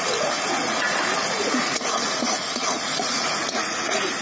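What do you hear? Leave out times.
Tomato and spices frying in mustard oil in a kadai, a steady sizzling hiss, with a metal spatula scraping and knocking against the pan as it stirs.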